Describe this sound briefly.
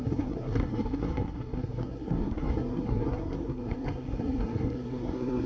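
Yamaha XJR1300's air-cooled inline-four engine under way, heard from the bike, with wind rushing over the microphone.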